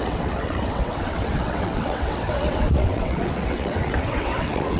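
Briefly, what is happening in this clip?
Steady rushing roar of a large waterfall, mixed with wind buffeting the phone microphone.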